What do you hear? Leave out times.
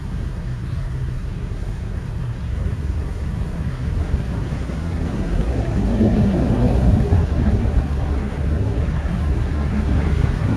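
Steady low outdoor rumble.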